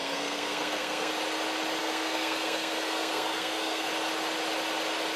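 Table saw running with nothing being cut: a steady motor hum and blade rush, the pitch finishing its rise to full speed about half a second in.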